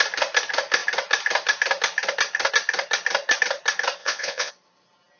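Nerf Stockade blaster's mechanism ratcheting in a fast, even run of plastic clicks, about eight a second, as it is worked to test it after painting. The clicking stops about four and a half seconds in, and one last click follows.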